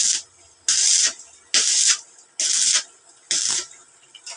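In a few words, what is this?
arc welder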